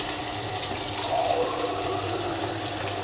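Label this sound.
frying food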